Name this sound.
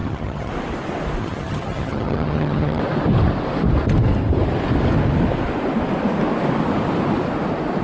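river water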